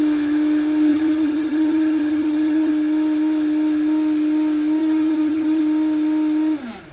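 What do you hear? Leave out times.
Vitamix 5200 blender crushing a jar of ice and whole citrus at high speed.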